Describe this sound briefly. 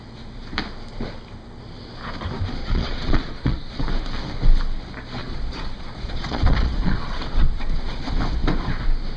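Dog out of breath, sniffing and snorting with hard breathing as she noses into a fleece dog bed, with rustling and low bumps against the bed.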